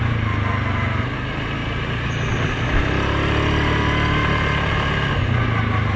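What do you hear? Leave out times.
Suzuki KingQuad 750 ATV's single-cylinder engine running under way on a dirt trail, the revs rising and falling.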